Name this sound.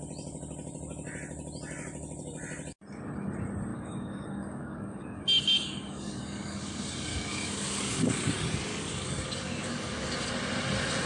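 traffic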